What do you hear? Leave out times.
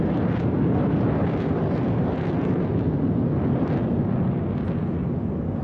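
Jet engine noise from a Thunderbirds F-16 fighter, a steady loud rushing rumble as it flies past and climbs.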